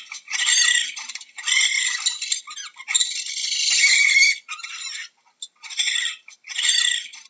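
Raccoon chittering and squealing: a run of high-pitched, chattering calls in several bursts, broken by short pauses in the second half.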